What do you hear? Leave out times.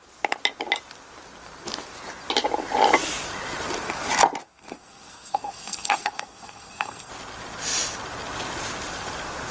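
Club hammer striking a steel splitting chisel held against a granite block along a marked line.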